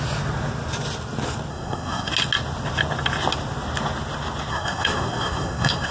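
Handling a grey ribbon cable and its small plastic connectors: a few short, sharp clicks, the loudest a quick pair about two and a half seconds in and more near five and six seconds, over a faint low steady hum.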